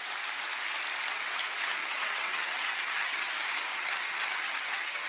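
A large congregation applauding, an even patter of many hands clapping that holds steady and tapers off near the end.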